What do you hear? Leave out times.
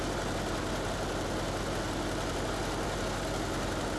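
1955 Ford 650 tractor's four-cylinder engine running steadily as it pulls a disc harrow through the garden soil.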